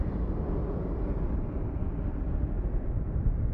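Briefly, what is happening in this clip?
Jet airliner's engines at takeoff power during the takeoff roll: a loud, steady low rumble, with wind buffeting the microphone.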